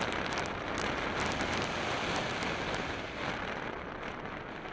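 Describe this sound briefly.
Steady rushing wind noise on a keyring camera's small microphone as it is carried through the air.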